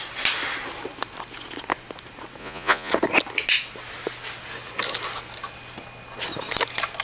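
Camera handling noise: scattered knocks, clicks and rustles as the camera is picked up and moved, with a cluster of sharp knocks about two and a half to three and a half seconds in and another about six and a half seconds in.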